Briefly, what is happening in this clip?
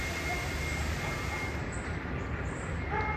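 A dog giving a few short barks.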